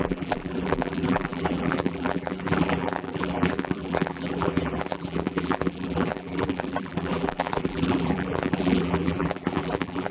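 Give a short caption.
Aerial fireworks going off in a dense, continuous barrage of bangs and crackles.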